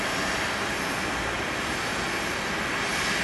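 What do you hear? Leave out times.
Steady, distant roar of a Boeing 777-300ER's GE90 jet engines at takeoff power, heard across the airfield.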